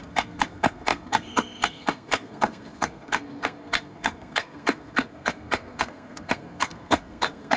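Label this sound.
knife chopping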